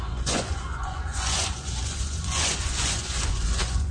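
Clothes being handled: a studded leather vest and a knit cardigan rustle and swish as they are moved, with a sharper brush about half a second in and a few softer swishes after.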